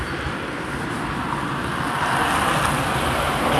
Soundscapes > Urban
voice 13 14-11-2025 car
Car, vehicle, CarInTampere